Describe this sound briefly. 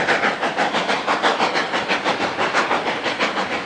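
K-36 narrow-gauge steam locomotive No. 484 working hard past with a passenger train.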